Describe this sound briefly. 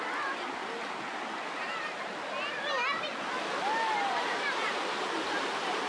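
Steady rush of river water running over rocks in a shallow rapid.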